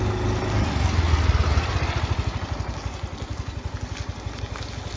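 Yamaha motor scooter's engine running as it pulls away, louder for the first two seconds, then settling into a rapid, even beat.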